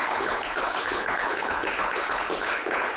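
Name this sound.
applause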